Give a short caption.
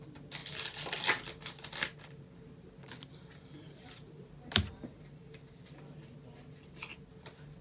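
Foil booster-pack wrapper crinkling and tearing open, with trading cards handled.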